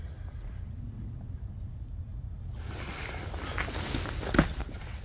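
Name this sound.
footsteps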